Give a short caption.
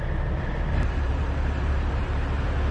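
Diesel semi truck engines idling.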